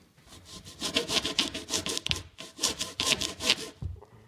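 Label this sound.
hand saw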